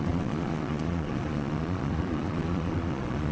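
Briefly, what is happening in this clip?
Steady engine and tyre-on-road noise heard from inside a vehicle's cab, cruising at a constant speed. It is an even, low drone that does not rise or fall.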